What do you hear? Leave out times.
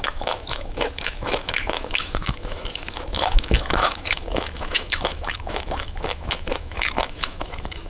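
Close-miked eating by hand: a continual run of small crunches and clicks from chewing and biting fried fish, with fingers picking the flesh off the bones.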